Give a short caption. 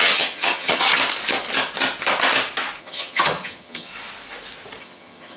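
Tarot deck being shuffled by hand.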